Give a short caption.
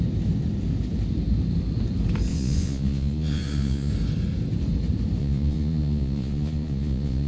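Airliner cabin noise from a window seat: the steady low rumble of the jet engines and airflow as the plane climbs away in a go-around.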